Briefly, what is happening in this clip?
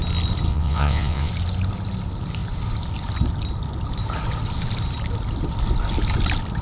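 Water lapping against a rocky pier wall.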